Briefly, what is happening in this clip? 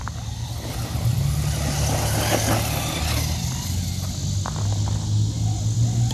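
Traxxas Slash 4X4 Ultimate electric RC truck driving across grass, its motor whine rising and falling as it speeds up and slows. A few sharp clicks and a steady low rumble run underneath.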